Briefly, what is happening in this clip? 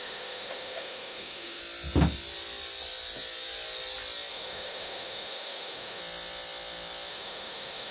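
Electric dog grooming clippers switched on, starting abruptly and running with a steady hum.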